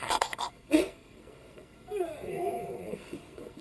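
A dog whining, a wavering, drawn-out whimper lasting about a second from about two seconds in. It follows a few sharp knocks in the first second.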